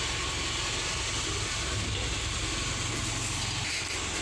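Small diesel dump truck's engine idling steadily with its tipper bed raised after dumping soil. Near the end the engine hum drops away and a shovel scrapes into loose soil a couple of times.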